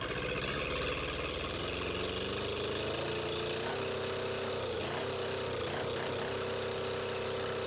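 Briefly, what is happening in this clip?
Kubota Z482 two-cylinder diesel engine running.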